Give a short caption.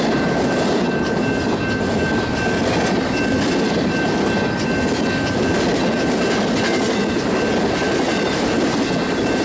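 Freight cars of a fast BNSF intermodal train rolling past at speed, the wheels clattering over the rail joints in a steady repeating rhythm, with a thin steady high whine over the rumble.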